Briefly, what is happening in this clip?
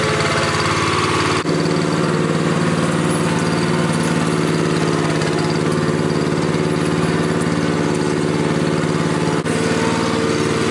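Small gasoline engine of a motorized round-bale cart running steadily at constant speed. Its tone shifts abruptly a few times.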